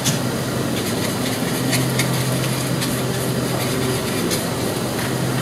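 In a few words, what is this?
paintbrush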